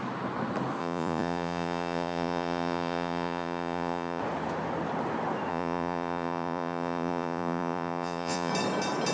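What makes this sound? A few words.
crossing bell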